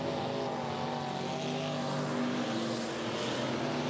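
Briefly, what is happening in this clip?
Dirt-track race car engines running hard around the oval, several engines at once, their pitch rising and falling as the cars come off and go into the turns.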